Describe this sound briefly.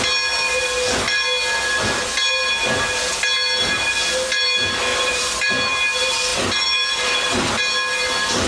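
Pere Marquette 1225, a 2-8-4 Berkshire steam locomotive, working its train past at close range.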